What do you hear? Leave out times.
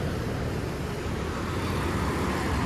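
Steady road traffic noise: a continuous low rumble of passing vehicles, with no single vehicle standing out.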